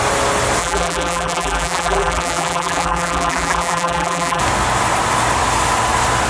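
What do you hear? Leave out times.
Steady outdoor night background noise.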